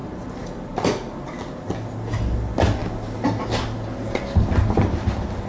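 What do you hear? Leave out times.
Scattered knocks and clicks of things being handled and set down on a table.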